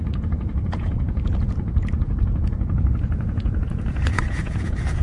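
Steady low rumble, with faint scattered clicks and ticks from handling the rod and winding fishing line onto a traditional wooden spool reel, more of them in the second half.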